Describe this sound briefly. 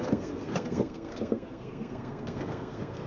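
Steady road and engine noise inside a moving car's cabin, heard through a camcorder microphone, with indistinct voices underneath.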